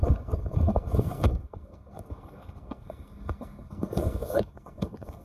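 Footsteps and handling scuffs with irregular knocks, including a sharp knock about one and a half seconds in and a rustling burst about four seconds in.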